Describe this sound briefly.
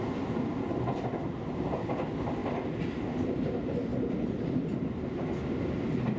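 Seibu Railway electric commuter train running at speed, heard from inside the car: a steady rumble of wheels on rail with occasional clacks over rail joints.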